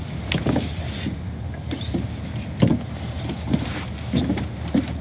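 Scattered light knocks and clunks from a champagne bottle being picked up and handled, over a steady low rumble. Near the end the champagne starts splashing as it is poured onto a boat's deck.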